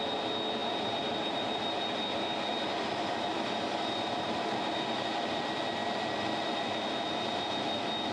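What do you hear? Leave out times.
Airbus A330 airliner's two jet engines running at taxi idle as it rolls in slowly. The sound is a steady, loud whine over a broad rush, unchanging throughout.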